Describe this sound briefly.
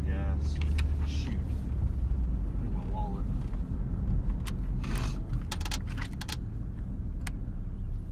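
Steady low rumble of a moving car heard from inside the cabin, with scattered clicks and light jingling rattles.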